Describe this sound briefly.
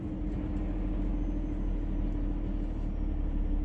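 Peterbilt 389 semi truck's diesel engine running slowly and idling, heard from inside the cab as a steady low drone.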